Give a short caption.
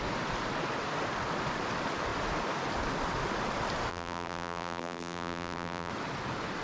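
Steady rush of the Jemez River running high with spring snowmelt, with wind buffeting the microphone in low gusts.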